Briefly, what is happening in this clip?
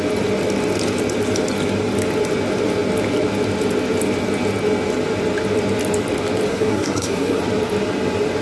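A steady low machine hum.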